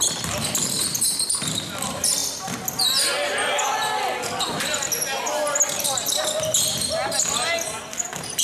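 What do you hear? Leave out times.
Basketball game sounds in a gymnasium: a basketball bouncing on the hardwood floor, mixed with players' and spectators' voices, all ringing in the large hall.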